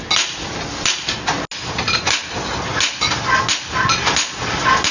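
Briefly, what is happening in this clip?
Hammer blows on a red-hot steel knife blade, cut from a tractor disc-plough disc, laid on a steel post anvil.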